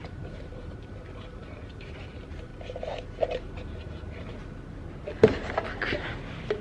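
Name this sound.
laughter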